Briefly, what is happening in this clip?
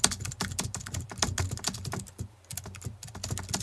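Keyboard typing.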